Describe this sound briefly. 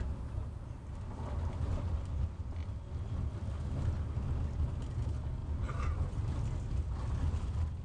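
KTM-19 tram in motion, heard from inside the car: a steady low rumble of the running tram, with scattered clicks and clatter over it.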